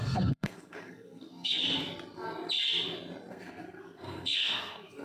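A hen's low clucking breaks off half a second in. Four short, high peeps follow, about one a second, from a chick calling inside a pipped egg.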